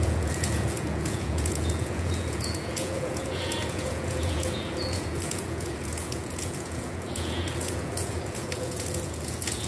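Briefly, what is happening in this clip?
Farm animals bleating off and on over a steady low outdoor background, with scattered short high chirps.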